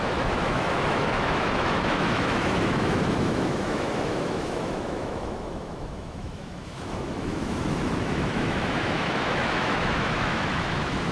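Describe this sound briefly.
Rushing surf-like noise of waves washing in, swelling and fading in four slow surges.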